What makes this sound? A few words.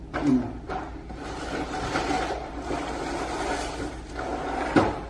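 pouring kibble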